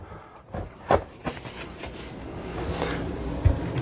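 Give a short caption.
Handling sounds of small plastic adhesive cord clips being fitted and a power cord being pressed into them and run along a window frame: rustling, scraping and small clicks.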